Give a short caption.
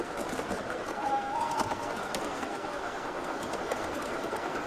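Gauge 1 model trains rolling along the layout track, a steady clattering rumble of metal wheels with a patter of rail-joint clicks.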